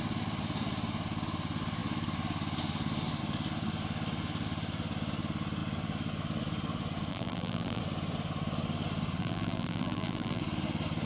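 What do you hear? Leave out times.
Small gasoline engine of a remote-controlled slope mower running steadily as the mower drives along.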